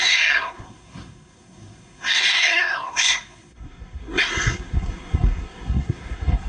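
Cats meowing: a long meow that falls slightly in pitch at the start, a long call and a short one about two and a half to three and a half seconds in, and a shorter call about four and a half seconds in. Low irregular thumping follows, up to a brief last call near the end.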